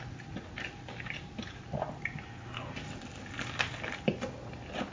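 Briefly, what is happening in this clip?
A person eating close to the microphone: chewing and biting, with many short, irregular mouth and bite sounds.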